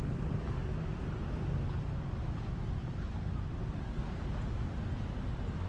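Steady low rumble of engine traffic, with wind buffeting the microphone.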